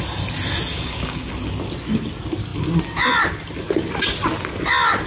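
Farmyard birds calling: two loud, short, harsh calls about halfway through and near the end, with a fainter call between them.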